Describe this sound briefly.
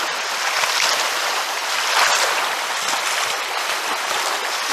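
River current running steadily over a riffle.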